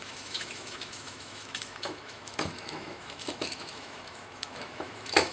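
Scattered light clicks and taps of a screwdriver and hand tools working the terminal screws and copper wires of an electrical outlet on a wooden bench, with one sharper click near the end.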